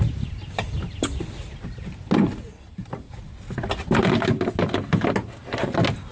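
Plastic bottom half of a truck's air filter box being popped loose and worked out by hand: a sharp pop at the start, then scattered knocks, scrapes and creaks of plastic, loudest about two and a half seconds in and around four seconds in.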